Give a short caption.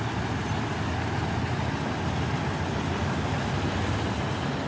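Heavy diesel earthmoving machinery running steadily, a continuous engine noise with no pauses.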